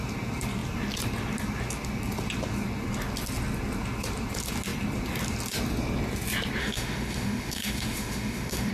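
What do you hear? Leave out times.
Italian Greyhound gnawing on a bully stick.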